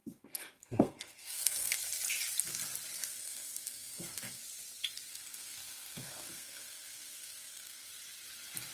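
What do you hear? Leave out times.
Batter-coated Oreo cookies deep-frying in hot oil in a stainless steel pot.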